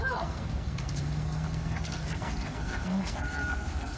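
A Great Dane gives one short, high whine that rises and falls, right at the start. After it come a steady low hum with a few light clicks, and a thin steady tone from about three seconds in.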